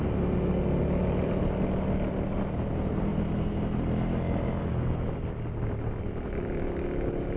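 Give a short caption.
Ducati Scrambler's air-cooled L-twin engine under way, its pitch rising and falling with throttle and gear changes.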